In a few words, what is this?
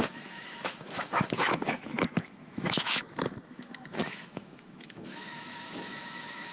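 toy motor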